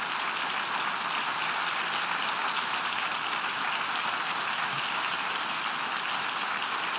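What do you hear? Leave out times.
A large audience of delegates applauding in a standing ovation.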